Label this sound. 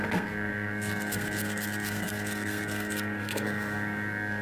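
mains hum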